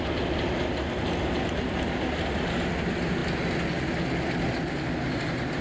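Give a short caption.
Class 37 diesel-electric locomotive passing under power, its English Electric V12 engine running steadily and loudly as it hauls a train of coaches, with wheels clicking over the rail joints.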